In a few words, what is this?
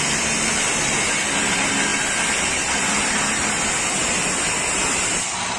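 angle grinder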